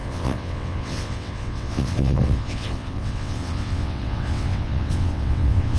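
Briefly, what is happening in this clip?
Off-camera handling of heavy natural stone blocks.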